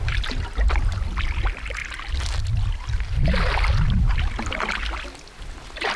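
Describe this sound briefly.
Canoe paddle strokes.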